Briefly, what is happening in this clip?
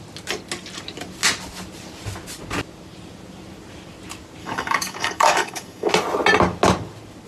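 Kitchen countertop handling.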